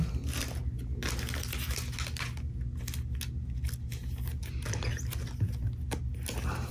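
Trading cards being handled: a string of short, faint swishes, scrapes and clicks as the cards slide against each other and against plastic.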